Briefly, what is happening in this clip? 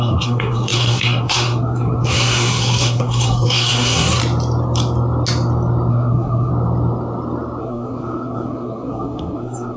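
Paper wrapper being torn and peeled by hand off a refrigerated dough can: a few crinkles and clicks.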